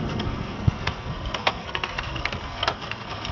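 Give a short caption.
Thunderstorm.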